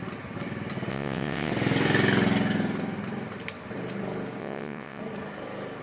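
A motor vehicle engine passing by, swelling to its loudest about two seconds in and then fading away.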